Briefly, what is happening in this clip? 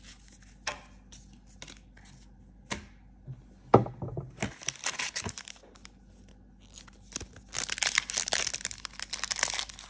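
A foil trading-card booster pack being torn open.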